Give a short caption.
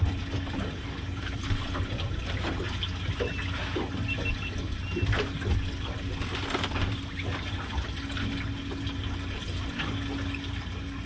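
Water sloshing and splashing against the hull of a fishing boat over a steady low hum, with scattered small knocks.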